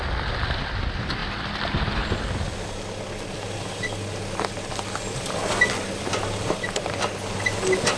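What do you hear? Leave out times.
Nissan Frontier Pro-4X pickup driving slowly off-road.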